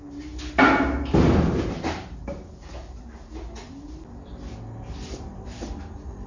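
Household handling noises while dusting a table and laying a cloth runner on it: scattered light knocks and rustles, with a louder burst of noise about a second in.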